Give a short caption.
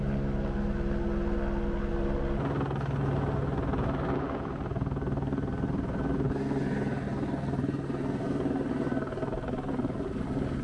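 Helicopter hovering close overhead on a long-line sling, its rotor and turbine running in a steady whir.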